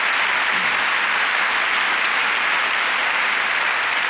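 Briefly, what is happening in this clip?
Lecture-hall audience applauding.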